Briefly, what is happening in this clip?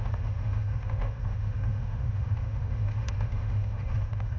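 Wind buffeting the microphone and a bicycle's tyres rolling over a gravel road at speed: a loud, steady low rumble with a few sharp clicks from gravel and rattles.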